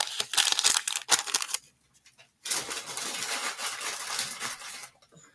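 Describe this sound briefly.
Plastic bag rustling and crinkling as items are dug out of it, in three stretches with short pauses between, the last one quieter.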